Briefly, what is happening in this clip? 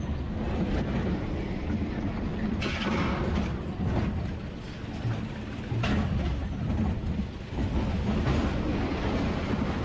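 Roller coaster car rolling along its steel track, a steady low rumble of wheels on rail with a few louder clatters.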